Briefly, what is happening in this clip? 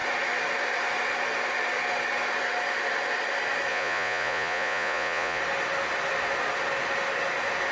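Babyliss 1400 W hair dryer running after being reassembled: a steady rush of blown air with a hum from the fan.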